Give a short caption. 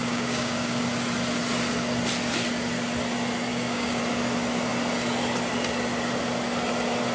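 Plastic packaging crinkling and rustling as a toy mask is handled and unwrapped, over a steady mechanical hum with air noise, like a fan or air conditioner running.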